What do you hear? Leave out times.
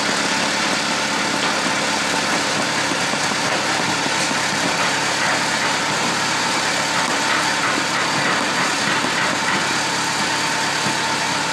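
Engine of a heavy machine idling with a steady low hum, under scattered light knocks and clicks.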